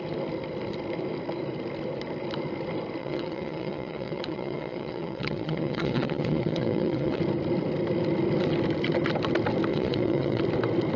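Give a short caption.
Bicycle rolling on a paved path: a steady rumble of tyres and road vibration.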